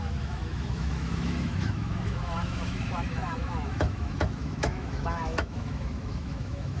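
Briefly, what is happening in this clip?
Steel cleaver chopping on a round wooden chopping block.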